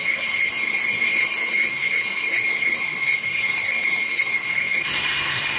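Lathe tool bit squealing as it cuts a spinning cast iron truck brake drum: a loud, steady high-pitched squeal that shifts to a slightly lower pitch near the end.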